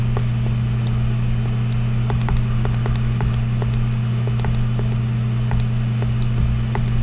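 Stylus tip tapping and clicking on a tablet screen while handwriting: irregular light clicks, a few to several a second, over a steady low hum.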